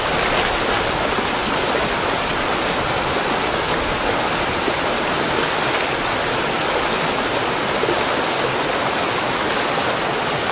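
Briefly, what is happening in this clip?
Steady running water, an even rush that does not change.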